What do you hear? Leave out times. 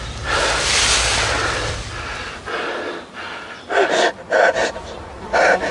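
A person's heavy breathing: one long breath out.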